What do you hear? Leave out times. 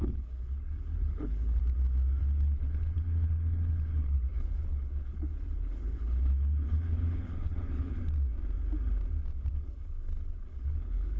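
Toyota Hilux Vigo driving over soft sand dunes.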